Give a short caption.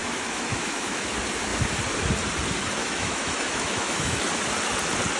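Shallow creek water running over rock ledges in small cascades: a steady rushing.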